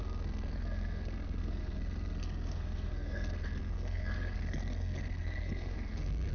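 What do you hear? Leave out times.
Polaris RZR side-by-side's engine heard from inside the open cab while driving a trail.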